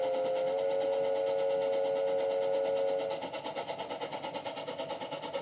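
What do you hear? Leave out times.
MyLocoSound Premium steam sound card in a large-scale model steam locomotive, playing a rapid steady chuff through the loco's speaker as its wheels turn on rollers.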